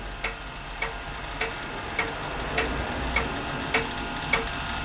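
Soft, evenly spaced ticking, a little under two ticks a second, over a faint steady high-pitched tone.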